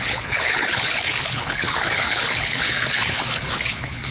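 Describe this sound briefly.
River water rushing and sloshing around the legs of someone wading through the current, with a few louder surges of splashing.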